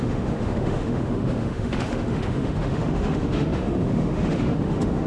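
Wind buffeting the camera's microphone: a steady rumbling noise.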